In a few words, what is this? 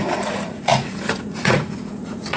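plastic packaging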